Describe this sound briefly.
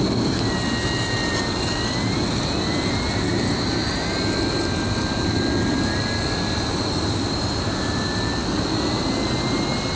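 Small electric RC airplane's motor and propeller whining faintly in the distance, its pitch rising and falling as it manoeuvres, over a steady low rumble.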